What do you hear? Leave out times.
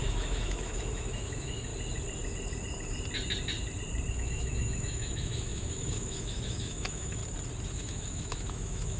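Steady high-pitched insect chorus, with three short bursts of rapid chirping.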